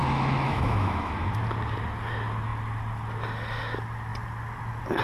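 Steady motorway traffic noise, with a vehicle's low engine hum that drops slightly in pitch about a second in. A single short knock comes near the end.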